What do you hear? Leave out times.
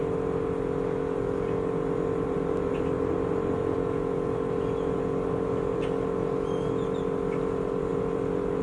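Steady mechanical hum that holds one pitch throughout, with a few faint short chirps above it.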